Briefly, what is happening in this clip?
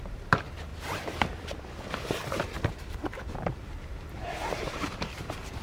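Nylon fabric rustling and swishing as camping gear is pulled from a stuff sack.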